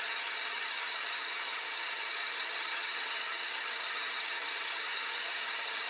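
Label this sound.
dryer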